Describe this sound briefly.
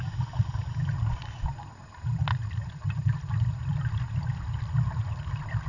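Underwater scuba regulator breathing.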